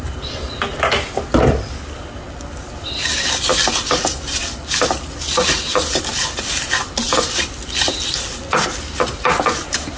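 A gloved hand rubbing and mixing chopped dill, garlic and olive oil in a ceramic bowl: a steady wet rubbing with many small clicks and knocks against the bowl. A louder knock comes about one and a half seconds in, and two more near the end.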